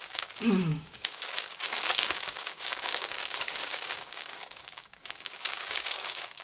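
Packaging crinkling and rustling as it is handled, in irregular bursts throughout.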